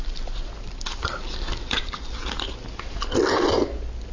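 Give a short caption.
Close-miked eating of braised beef bone marrow: wet chewing and mouth sounds.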